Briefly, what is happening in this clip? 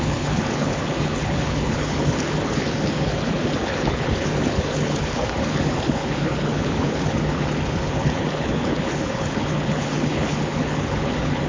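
Steady low hum of an idling diesel engine with a broad, even hiss over it, unchanging throughout.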